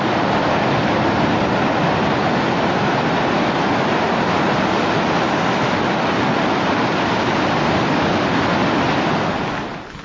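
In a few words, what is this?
ocean surf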